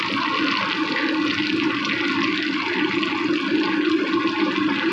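Oil sizzling steadily in a wok as dried baby squid with red chillies, garlic and shallots fries, over a steady low hum.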